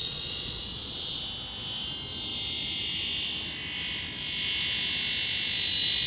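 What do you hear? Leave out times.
Helimax Black Hawk, a small electric radio-controlled scale helicopter, in flight: its motor and rotors give a steady high-pitched whine whose pitch wavers and shifts as it moves around.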